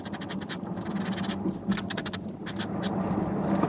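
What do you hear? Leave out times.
Pen nib scratching across sketchbook paper in runs of quick, short hatching strokes, faint.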